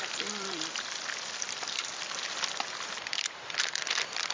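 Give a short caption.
Hot oil sizzling steadily in a cast-iron camp oven as battered fish deep-fries, with a couple of sharp clicks.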